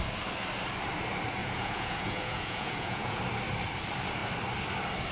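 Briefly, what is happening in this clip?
Wet/dry shop vacuum running steadily, its hose sucking dirt and debris out of an irrigation valve box.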